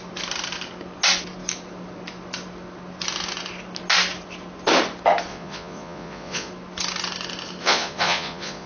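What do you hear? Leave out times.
Small wooden toy catapult being handled and tried out, its throwing arm pressed down and released to give a dozen or so sharp clicks and snaps at irregular intervals.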